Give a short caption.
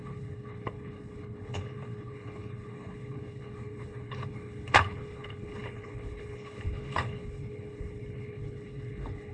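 Steady electrical hum from an egg incubator with a candling light on its lid, with scattered light clicks and knocks as eggs and fingers handle its plastic top.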